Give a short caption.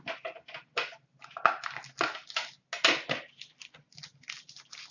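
Hands tearing open a box of Upper Deck Premier hockey cards and the foil-wrapped pack inside: irregular tearing, snapping and crinkling of cardboard and foil wrapper.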